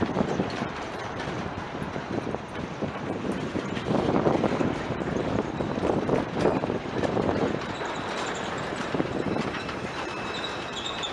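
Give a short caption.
A slow, heavy loaded grain train's freight cars rolling past on their steel wheels.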